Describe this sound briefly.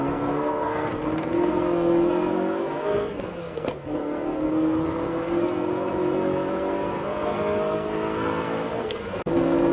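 Ferrari 308 GT4's V8 engine at racing revs, heard from inside the car, pulling hard through the gears: the pitch climbs and drops sharply at each of several gear changes.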